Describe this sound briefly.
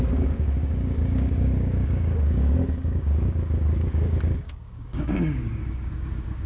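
Motorcycle engine and heavy road and wind rumble as the bike slows and rolls onto a gravel shoulder.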